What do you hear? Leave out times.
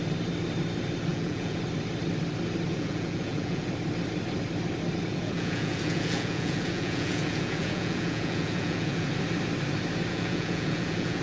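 City bus engine idling at a standstill, heard from inside the cabin as a steady low hum.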